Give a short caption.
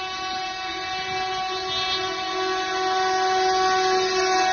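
Electric locomotive's air horn sounding as it approaches and passes.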